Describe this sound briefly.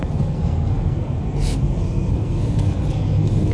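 Steady low rumble of a car's engine and tyres heard from inside the cabin while driving.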